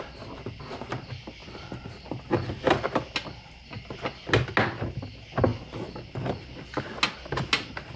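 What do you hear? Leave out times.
Plastic interior door trim panel knocking and clicking against a car door as it is fitted and lined up: irregular sharp knocks and rattles.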